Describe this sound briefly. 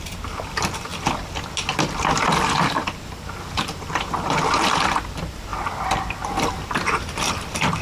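Modified Miele W1 toy washing machine on its rinse, its small drum turning with water sloshing and laundry tumbling inside. The sound is faint.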